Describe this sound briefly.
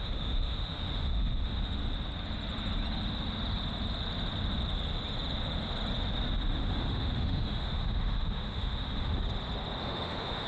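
Steady low rumble of a distant freight train's diesel locomotives approaching, with a steady high-pitched hum above it.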